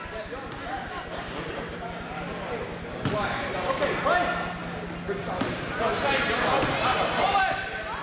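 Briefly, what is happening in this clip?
A basketball being dribbled and bouncing on a hardwood gym floor during live play, with crowd shouts and chatter throughout.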